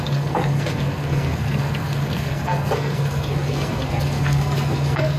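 Strips of food deep-frying in a large pot of hot oil, a light bubbling hiss with scattered small pops, over a steady low hum.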